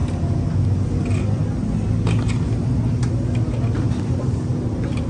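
Steady low mechanical drone over street background noise, with a few sharp clicks scattered through.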